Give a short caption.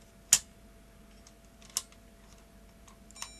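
Sharp plastic clicks, about five spread out, as a partly dismantled Sony DCR-HC51E camcorder is handled and its controls worked.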